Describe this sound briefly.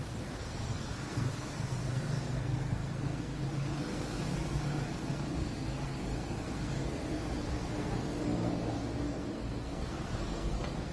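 Steady city traffic: car and bus engines running and tyres on the road, with a minivan driving slowly past close by. A single sharp click sounds late on.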